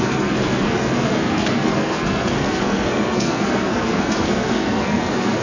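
Steady rain, with now and then a sharp tick of a drop, over a low steady hum.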